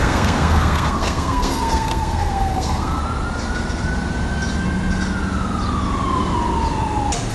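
Emergency vehicle siren wailing, its pitch slowly rising and falling about twice, over a low rumble of traffic. It breaks off near the end.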